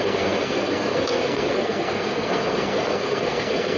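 Steady background din of a hawker centre dining hall, with one sharp click a little under one and a half seconds in.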